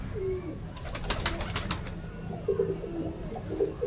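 Domestic pigeons cooing in short, low calls several times, with a second-long run of sharp rustling clicks near the middle.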